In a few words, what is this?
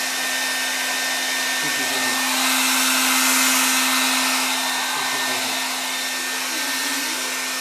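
hair dryer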